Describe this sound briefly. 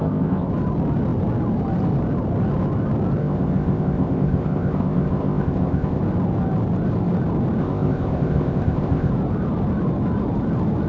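Police car siren on a slow wail: each cycle rises quickly.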